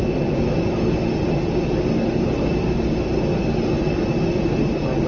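Steady rush and hum of an airliner cabin during boarding, with a faint high whine held throughout.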